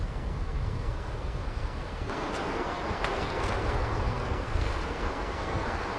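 Rushing creek water over a rocky riffle, with wind rumbling on the microphone; the water noise grows fuller about two seconds in. A hooked trout splashes briefly at the surface a few times around the middle.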